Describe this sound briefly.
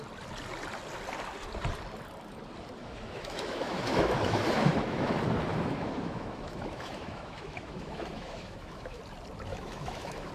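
Sea waves washing onto the shore, two larger waves swelling and fading away, with wind noise on the microphone.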